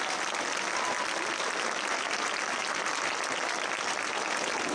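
Audience applauding steadily at the end of a rhythmic gymnastics routine.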